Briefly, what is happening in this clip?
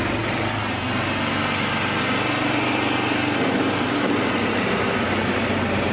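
Small petrol engine of a MARKO two-wheel tractor running steadily under load, driving a belt-driven snow blower attachment that is throwing snow.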